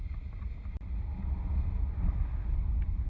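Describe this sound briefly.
Wind buffeting the microphone of a camera carried aloft, a steady low rumble with a few sharp clicks scattered through it.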